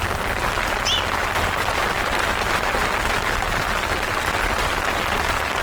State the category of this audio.
Soundscapes > Nature